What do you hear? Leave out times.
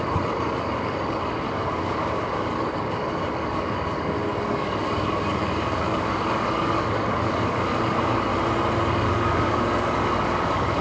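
Sur-Ron X electric dirt bike riding on pavement: a thin motor whine slowly rises and falls in pitch with speed over a steady rush of road and wind noise. The bike's bearings are noisy.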